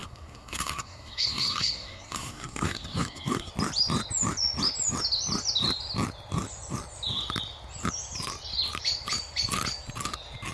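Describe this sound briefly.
Small birds chirping in the background.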